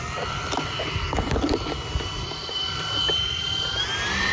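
Freewing 80mm A-10's twin electric ducted fans running with a steady whine at low throttle, then throttled up about three and a half seconds in, the whine stepping up in pitch and getting louder. A few sharp clicks come about a half and one and a half seconds in.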